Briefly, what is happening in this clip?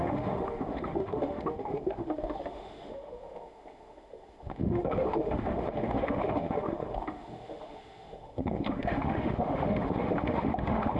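Scuba regulator breathing underwater.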